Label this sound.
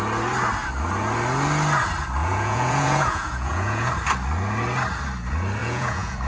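truck engine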